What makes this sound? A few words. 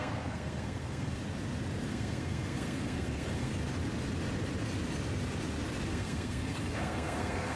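train horn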